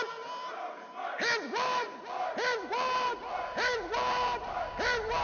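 Outro soundtrack of shouted, chanted voices: short calls that rise and fall, about two a second, over a held steady tone.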